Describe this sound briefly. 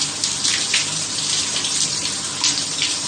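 Running water splashing steadily, as during a bath.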